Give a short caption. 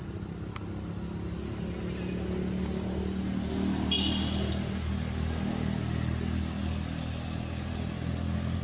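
A motor vehicle's engine running steadily, growing gradually louder.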